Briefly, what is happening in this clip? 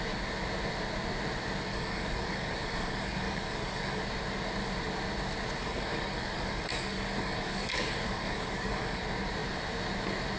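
Building ventilation running: a steady rushing noise with a low hum.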